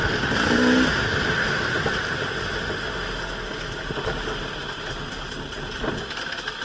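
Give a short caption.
Dirt bike engine riding a trail under constantly changing throttle, its note rising and falling.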